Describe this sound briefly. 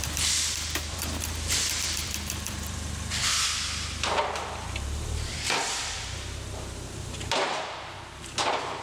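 The 2014 Ford Fiesta ST's 1.6-litre turbocharged four-cylinder runs steadily at idle with a low hum, over swells of rushing noise and a run of sharp clicks.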